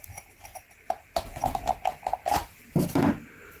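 Handling noise of a pleated oil filter cartridge being pulled out of its metal filter cover: scattered clicks and scrapes, a quick run of small pitched taps in the middle, and a few louder knocks past halfway.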